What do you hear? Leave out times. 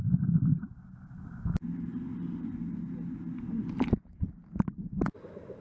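Water sloshing and gurgling right at a camera microphone held at the surface by a swimmer, with scattered sharp splashes and a couple of short quiet gaps.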